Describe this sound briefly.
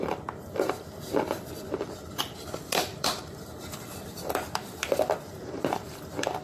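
Close-up crunching of a thin-walled clay pot being bitten and chewed.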